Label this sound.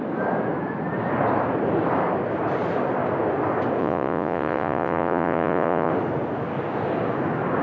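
jet engine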